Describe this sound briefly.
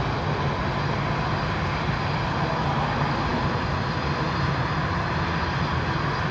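Airliner jet engines running steadily at low taxi power: a constant whine over a low rumble, with no spool-up.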